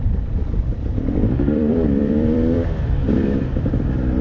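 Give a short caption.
Dirt bike engine under way on a trail, revved in repeated short bursts as the throttle is worked.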